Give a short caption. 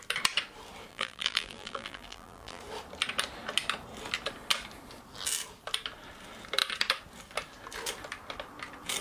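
Pipe cutter being turned around an aluminium-alloy bicycle fork steerer tube, its cutting wheel scraping and clicking in a dense, irregular run as it cuts into the metal.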